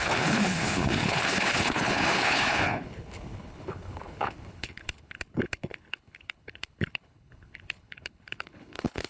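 Ground fountain firework spraying sparks: a loud hiss for about three seconds that stops abruptly, followed by a run of separate sharp pops and crackles.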